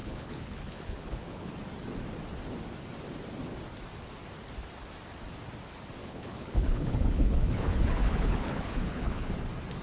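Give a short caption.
Heavy rain falling steadily.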